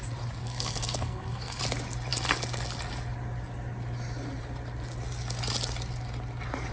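British Longhair kittens playing: scattered rustling, crinkling and soft clicks from their scuffling, over a steady low hum.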